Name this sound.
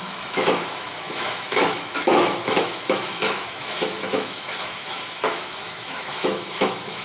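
spatula stirring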